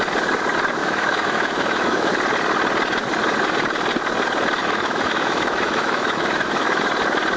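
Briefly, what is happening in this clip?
BR Class 25 diesel D5217's Sulzer 6LDA28 six-cylinder engine working hard at full power, a steady loud thrash heard from a window of the moving train, mixed with rattle from the running train.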